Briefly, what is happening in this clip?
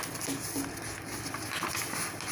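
A sheet of printer paper being folded and creased by hand against a wooden tabletop: irregular soft rustles and short sharp crinkles as the folds are pressed flat.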